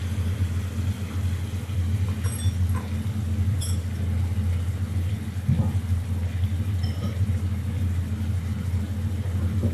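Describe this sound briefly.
Eggplant and pork simmering in sauce in a wok: a soft sizzling hiss over a steady low hum, with a few light clicks.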